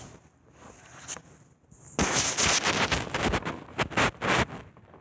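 Loud crackling rustle and scraping of a phone being handled right against its microphone. It starts about two seconds in and lasts about two and a half seconds, with faint rustles before it.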